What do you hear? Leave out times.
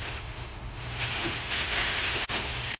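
Two raccoons fighting in dry leaves: loud, irregular scuffling noise in rough bursts.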